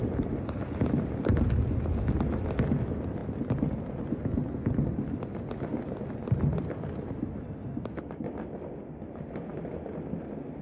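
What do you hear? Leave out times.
Many fireworks going off across the city at a distance.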